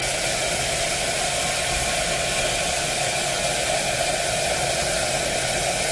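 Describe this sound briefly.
Liquid nitrogen poured from a flask into a copper LN2 pot and boiling off with a steady hiss and sizzle that grows slowly louder as the pot is cooled toward full pot.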